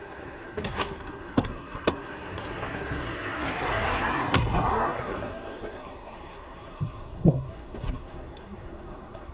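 Car door and boot handling: a handful of clicks and clunks, the sharpest about halfway through. A passing vehicle's hiss swells and fades in the middle of it.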